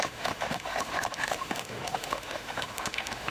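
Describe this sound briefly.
Wooden pestle pounding wet chili paste in a wooden mortar.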